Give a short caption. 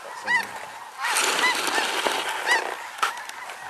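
A flock of snow geese calling as they circle overhead: many short, overlapping high-pitched yelps and honks scattered throughout.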